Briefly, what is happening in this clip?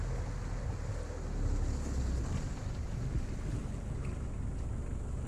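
Engine of a small off-road vehicle running steadily as it drives along a snowy track.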